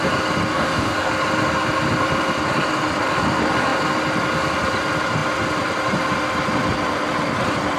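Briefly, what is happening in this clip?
Sur-Ron X electric dirt bike's motor and drivetrain whining steadily at a constant cruising speed, with wind rumbling heavily on the microphone.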